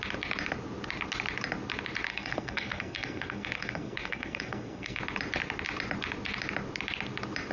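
Fast typing on a KBD67 Lite mechanical keyboard with a polycarbonate plate, plate and case foam, and lubed KTT Kang White linear switches: rapid keystrokes in runs, broken by short pauses about half a second in and again around the middle.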